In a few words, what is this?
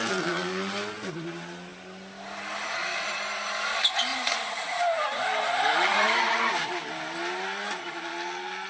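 rally car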